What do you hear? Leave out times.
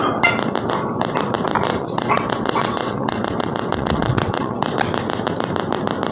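Charcoal stick scratching across drawing paper in quick, short strokes, a dense run of faint scratchy ticks as loose sketch lines are laid in.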